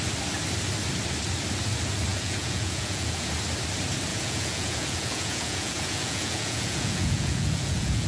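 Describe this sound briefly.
Steady rain in a thunderstorm.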